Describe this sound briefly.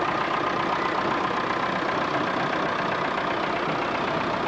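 Farm tractor engine running steadily close by as it tows a loaded float trailer.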